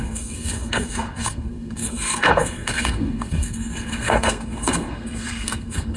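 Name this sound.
paper cards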